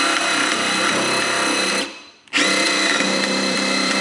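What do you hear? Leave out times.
Cordless Milwaukee M18 drill boring a three-quarter-inch hole with a spade bit.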